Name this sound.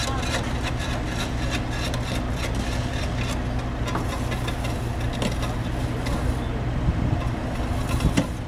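asphalt scraping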